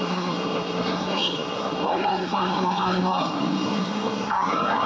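Truck-mounted crane's diesel engine running steadily during a lift, with a steady low tone. About four seconds in, a warbling alarm starts, a rising sweep repeated about two to three times a second.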